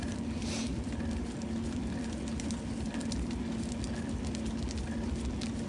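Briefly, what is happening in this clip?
Steady road rumble and wind on the microphone from riding a bicycle along a paved path, with a constant low hum and scattered light rattling clicks.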